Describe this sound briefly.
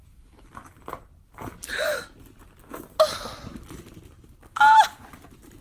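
A young woman's excited high-pitched squeals and shrieks in several short bursts.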